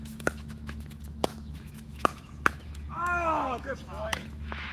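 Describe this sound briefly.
Pickleball rally.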